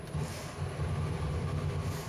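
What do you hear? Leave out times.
1956 Chrysler Hemi V8 with custom EFI running at idle on an engine dyno, a steady low rumble heard through the control-room glass.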